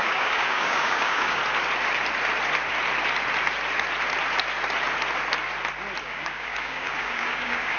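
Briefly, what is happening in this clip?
A large audience in an auditorium applauding steadily for nearly half a minute, with a few voices heard through the clapping.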